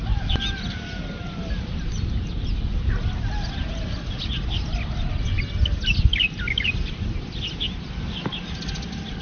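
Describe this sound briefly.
Outdoor birdsong: many short chirps from small birds throughout.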